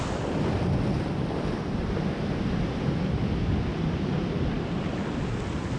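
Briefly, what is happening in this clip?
Ocean surf breaking and washing over the shallows, swelling louder and easing off in slow surges.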